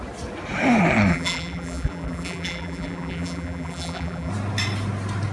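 Ceiling-mounted Carrier air conditioner indoor unit running with a steady low hum. About half a second in, a short breathy vocal sound with a falling pitch is the loudest thing. Several light clinks of tableware follow over the next few seconds.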